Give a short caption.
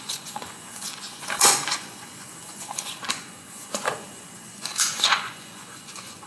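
Pages of a Bible being turned by hand: a few quick paper swishes and rustles.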